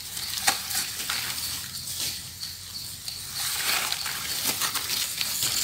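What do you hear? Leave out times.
Rustling of leaves and undergrowth, with scattered small snaps and clicks, as mushrooms are picked by hand from the forest floor.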